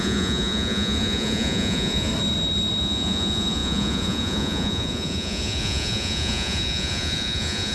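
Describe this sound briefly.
Turbofan engines of Air Self-Defense Force jet trainers (T-4 or T-400) running steadily: a continuous jet roar with a high, steady whine over it that neither rises nor fades.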